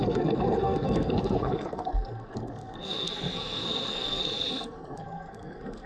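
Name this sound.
scuba regulator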